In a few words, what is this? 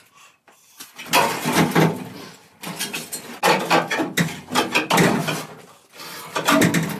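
sheet metal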